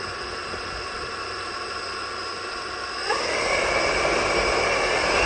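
The Jetson Speeder's eight brushless electric motors and propellers turning slowly, giving a faint steady whine of several tones. About three seconds in the motors spool up with a quick rising whine and the sound gets louder, building further near the end as the craft throttles up toward lift-off.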